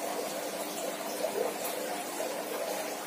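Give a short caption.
Low, steady cooing of a dove, going on throughout.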